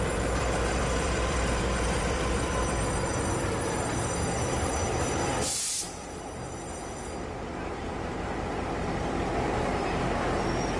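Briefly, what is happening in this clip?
Taiwan Railways R157 diesel locomotive hauling a freight train slowly through a station, the engine running under the noise of steel wheels with high-pitched wheel squeal.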